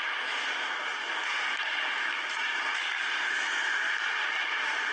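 Ice hockey rink during play: a steady noisy hiss of skates and arena ambience, with a few faint clicks and knocks from sticks and puck.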